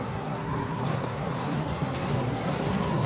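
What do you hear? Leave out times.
Steady rumble of motor traffic, slowly growing louder, with a few faint soft rustles.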